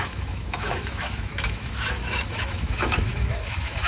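Gang plow bottoms cutting through and turning over sod, giving an irregular crunching and scraping over a steady low rumble.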